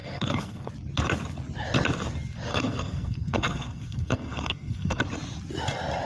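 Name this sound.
pick digging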